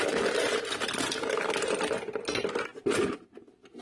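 Plastic toy tools clattering as they are piled into a box of plastic toys: a dense rattle for about two seconds, then a few scattered clicks and a last knock about three seconds in.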